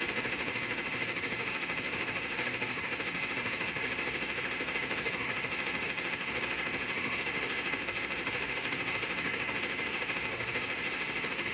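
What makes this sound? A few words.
hydraulic press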